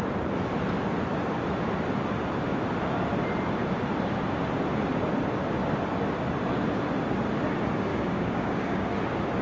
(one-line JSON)
{"title": "MetLife Building, Park Ave, New York, NY, USA - Ground floor lobby of MetLife Building", "date": "2022-04-05 23:05:00", "description": "Sounds from the spacious ground floor lobby of MetLife Building.\nRecorded at night, mostly empty, only the security guards are heard.", "latitude": "40.75", "longitude": "-73.98", "altitude": "24", "timezone": "America/New_York"}